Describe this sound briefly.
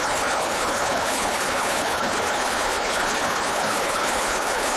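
Heavy rain falling on wet pavement: a steady, even patter and splash of drops hitting standing water on the ground.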